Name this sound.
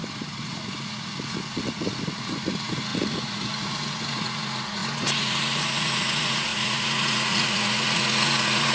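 tractor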